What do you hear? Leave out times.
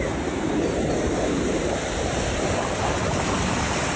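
Sea waves washing onto a sandy beach, rising and falling in a steady wash, with wind buffeting the microphone.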